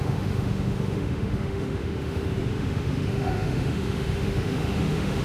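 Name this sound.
engine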